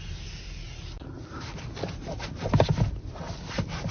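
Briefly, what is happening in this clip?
A click.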